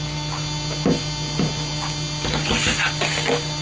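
Steady electrical mains hum, with soft handling sounds of cardstock and a glue stick: a sharp tap about a second in, a lighter one shortly after, and light rustling of card later on.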